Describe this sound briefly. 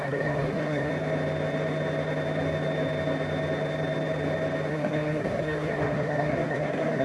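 Steady electrical hum and fan whir from test-bench equipment running while an amplifier is driven hard into a dummy load.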